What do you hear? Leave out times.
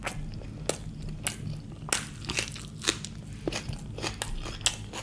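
Close-miked chewing and biting of a man eating naan with rajma (kidney-bean curry).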